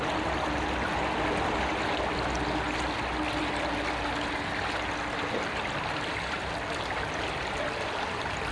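Field recording of a shallow river's water flowing and trickling steadily, with a faint low hum through the first half.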